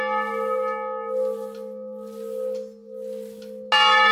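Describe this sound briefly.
Swinging bronze church bell.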